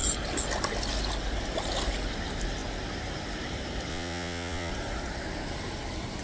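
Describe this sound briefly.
Steady rush of river water, with a low rumble underneath.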